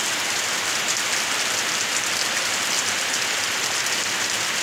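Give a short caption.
Steady rain falling on leaves and wet paving, an even, unbroken hiss of drops.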